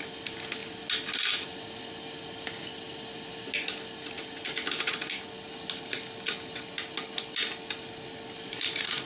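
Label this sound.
bracket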